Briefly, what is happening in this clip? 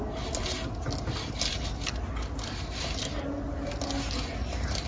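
Bearded dragons biting and chewing leafy greens: faint, irregular crisp clicks and crunches.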